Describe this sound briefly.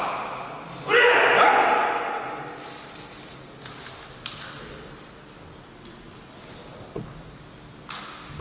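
Kendo fighters' kiai shouts echoing in a large hall.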